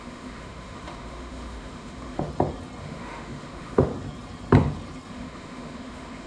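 Chef's knife cutting a small avocado and knocking sharply on a wooden cutting board: two quick knocks about two seconds in, then two louder ones about three and a half and four and a half seconds in. Under them, the steady low sizzle of chicken frying in a lidded pan.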